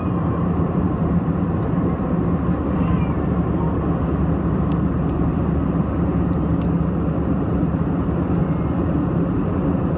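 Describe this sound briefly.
Steady, loud airliner cabin noise in flight: the constant rumble and rush of engines and airflow.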